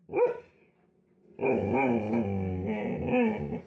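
Dog 'talking': one short yowl, then after a pause a long, wavering growly howl of about two seconds that rises again near the end.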